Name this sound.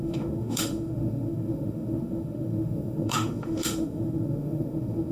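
circuit board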